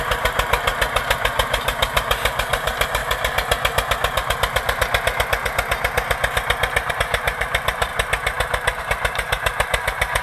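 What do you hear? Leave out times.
Eicher 242 tractor's diesel engine running under load as it pulls a 16-disc harrow through stubble soil, with a rapid, even beat of firing pulses.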